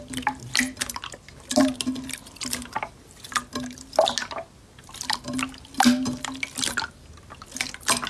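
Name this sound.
slime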